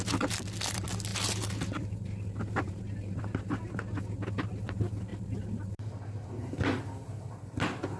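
Kitchen knife slicing blocks of tempeh on a cutting board: a run of light taps and scrapes as the blade meets the board, with two sharper knocks near the end. A steady low hum runs underneath.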